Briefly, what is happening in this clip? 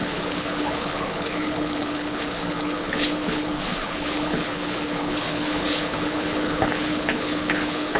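Food sizzling on a hot flat-top griddle as metal spatulas scrape and tap across the plate in frequent sharp clicks.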